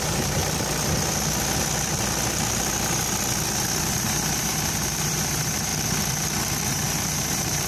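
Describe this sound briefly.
Komatsu PW98MR-6 wheeled excavator's diesel engine idling steadily, heard up close, with a steady high-pitched whine above the engine note.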